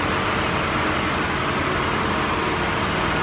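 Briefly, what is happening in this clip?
Ship's engine-room machinery running with a loud, steady drone and a constant hum.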